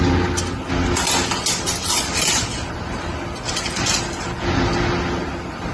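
Light clicks and rattles of small plastic and metal parts being handled while fitting an acrylic diffuser and washer onto an LED light fixture. A cluster of sharper clicks comes between about a half and two seconds in, and a few more around three and a half seconds in.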